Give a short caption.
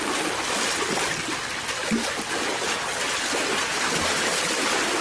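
Choppy harbour water lapping and splashing against the shore in irregular, uneven surges.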